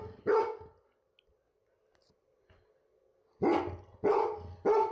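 Golden retriever barking: two barks, a pause of about three seconds, then three more in quick succession. It barks at a ball held up in front of it, a dog demanding its toy.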